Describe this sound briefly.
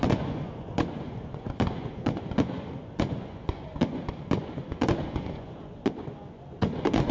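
Fireworks display seen close to the launch site: aerial shells firing and bursting in rapid, overlapping bangs, with no pause. The barrage thickens a few times.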